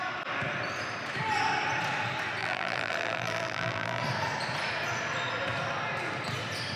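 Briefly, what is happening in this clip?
Youth basketball game sounds in a large gym: a basketball bouncing on the hardwood court under a steady mix of players' and spectators' voices and shouts.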